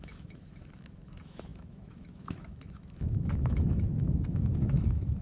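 Cat chewing and tearing at dried, roasted wild boar meat, with scattered sharp clicks of its bites. About three seconds in, a loud low rumble takes over.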